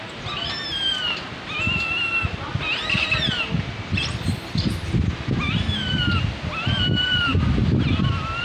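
Baby long-tailed macaque crying in a string of high, wavering whimpers, about one a second, as it is kept from suckling. Low, uneven rumbling sits underneath and grows louder about halfway through.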